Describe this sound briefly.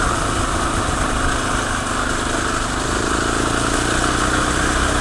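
KTM Freeride 350 single-cylinder four-stroke trail bike engine running under way.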